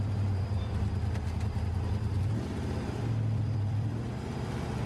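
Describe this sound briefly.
Trophy truck engine running at low speed, heard from inside the cab, its revs dropping and climbing again and again as the throttle is worked.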